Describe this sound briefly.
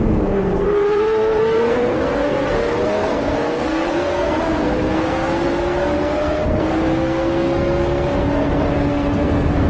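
Ford-Cosworth DFV V8 of a 1974 Hesketh 308 Formula One car, heard from the cockpit at racing speed.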